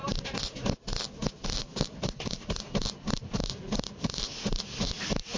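MIG welder crackling as short stitch welds are laid along a car door's sheet-metal seam. The arc starts and stops in quick, irregular bursts, several a second.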